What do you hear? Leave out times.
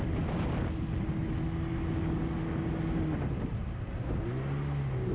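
A 20 hp Evinrude outboard motor pushing a small hydroplane, running steadily at speed.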